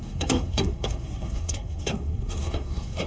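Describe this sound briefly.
Metal under panel being shifted and pressed against the car's underbody to line up its bolt holes: scattered scrapes, clicks and light metallic knocks.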